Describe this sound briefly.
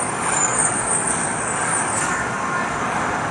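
Steady background din of a large indoor model railroad exhibit, with model trains running on the layout.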